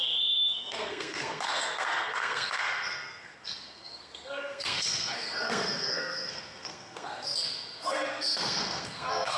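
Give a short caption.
Volleyball rally in a gym: sharp smacks of the ball being hit and striking the floor, short high squeaks of sneakers on the court, and players shouting to each other, all echoing in the large hall.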